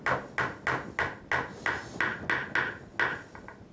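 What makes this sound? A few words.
spoon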